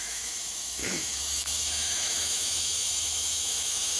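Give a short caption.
5-inch-gauge Pansy live-steam locomotive running on a rolling road with a rapid, even beat.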